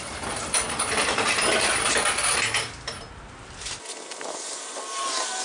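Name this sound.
plastic sheet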